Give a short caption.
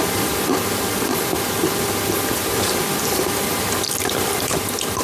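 Close-miked chewing and biting of milk chocolate: irregular wet mouth smacks and sticky clicks, over a faint steady hum.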